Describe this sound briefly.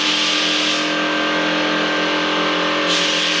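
Hose-fed spray gun hissing steadily as it sprays varnish onto a wooden door, over a steady machine hum.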